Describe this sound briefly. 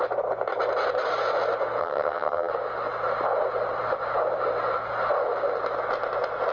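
Hand-held Doppler ultrasound probe's audio output, held over the jaw joint in front of the ear.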